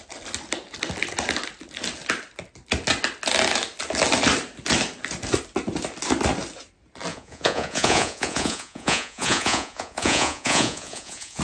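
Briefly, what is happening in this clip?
Packing tape being cut and ripped off a cardboard parcel, with crinkling and scraping in quick, irregular strokes.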